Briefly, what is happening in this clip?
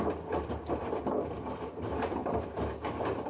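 LG front-loading washing machine drum turning during the wash phase with a lot of water.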